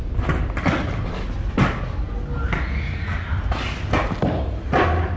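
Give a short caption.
Skateboard clacking and scraping on concrete.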